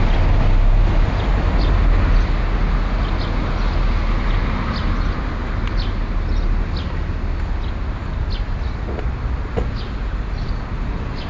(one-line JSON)
{"title": "Sec., Zhongshan Rd., 宜蘭市南津里 - under the railroad tracks", "date": "2014-07-26 11:27:00", "description": "under the railroad tracks, Traffic Sound, Birds, Trains traveling through\nSony PCM D50+ Soundman OKM II", "latitude": "24.73", "longitude": "121.77", "altitude": "7", "timezone": "Asia/Taipei"}